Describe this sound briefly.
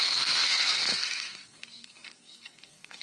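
Battery-powered TrackMaster toy engine's electric motor whirring steadily as it pulls its trucks along plastic track, with occasional sharp clicks.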